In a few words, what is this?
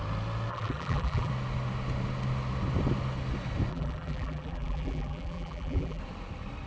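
motorcycle engine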